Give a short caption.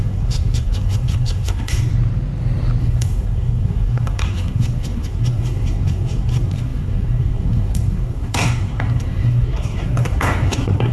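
Small clicks and light scraping as a cracked iPhone 5 and a precision screwdriver are handled on a rubber work mat, with the screwdriver working at the phone's bottom screws.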